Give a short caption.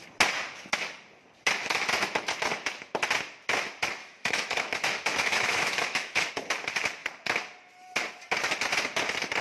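A 2000-shot Cock Brand firecracker string (ladi) going off.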